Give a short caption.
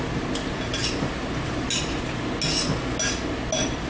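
Meal-table eating sounds.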